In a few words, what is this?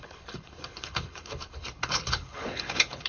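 wooden parts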